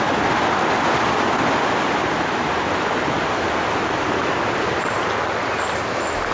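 Steady outdoor rushing noise that swells and then slowly eases, with a few faint high chirps in the second half.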